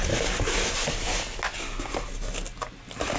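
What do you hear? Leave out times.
A cardboard shipping box being opened by hand, its flaps and the boxes inside rustling faintly.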